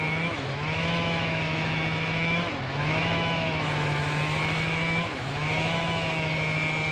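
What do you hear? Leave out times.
Homemade engine-driven circular saw running continuously.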